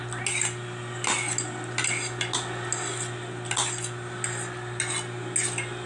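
Metal fork and spoon clinking and scraping against a plate while eating, in irregular sharp clinks about every half second, loudest about one and three and a half seconds in, over a steady low hum.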